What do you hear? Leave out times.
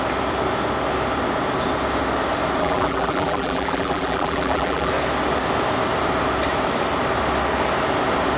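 A Class 68 diesel-electric locomotive's Caterpillar V16 engine running with a steady multi-tone hum and whine.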